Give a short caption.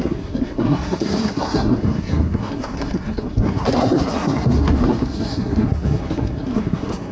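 Wind buffeting the microphone of an action camera on a small boat at sea, an uneven, gusty rumble with sea noise around it.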